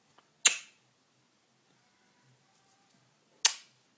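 Two sharp pops about three seconds apart, each with a short fading tail.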